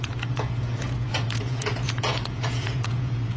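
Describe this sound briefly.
Clear plastic film crinkling and crackling under fingers as it is worked off a freshly UV-glued phone screen assembly: many small, irregular clicks and rustles, over a steady low hum.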